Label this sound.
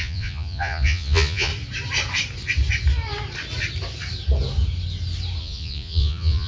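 rooster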